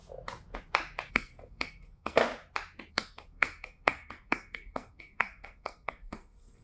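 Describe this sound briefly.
Massage percussion.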